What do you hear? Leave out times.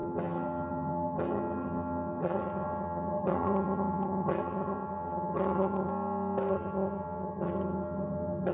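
Orthodox church bell ringing.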